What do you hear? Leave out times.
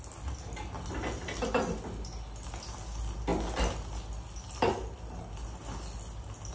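Scattered clinks and knocks of a knife and small metal tools against a metal bowl and tabletop.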